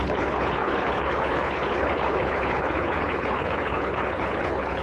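Audience applauding steadily, a dense patter of many hands clapping at the close of a lecture.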